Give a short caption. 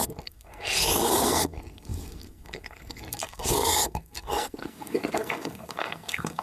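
Close-miked eating: crisp crunching and chewing of kimchi.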